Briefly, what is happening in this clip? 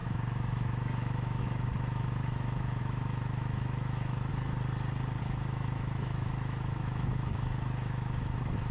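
Motor vehicle engine running steadily at a low, even speed, a constant hum with a few faint knocks.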